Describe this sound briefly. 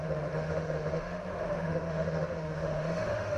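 Steady buzzing hum of a multirotor drone's electric motors and propellers, heard from the camera on the craft itself, its pitch stepping down and up a few times as the motor speeds change.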